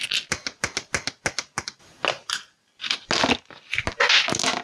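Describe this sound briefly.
Close-up handling of a Kinder Surprise egg.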